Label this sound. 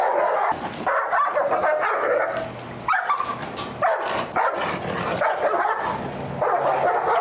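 dog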